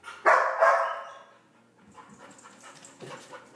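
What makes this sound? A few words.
dog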